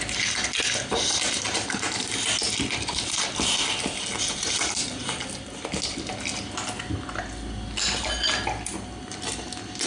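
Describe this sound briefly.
Boxer dog licking ice cream off a spoon.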